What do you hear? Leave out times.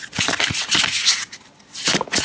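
A tarot deck being shuffled by hand: rapid runs of card flicks and slaps. There are two runs.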